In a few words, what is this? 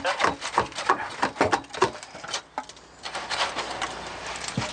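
wooden shuttering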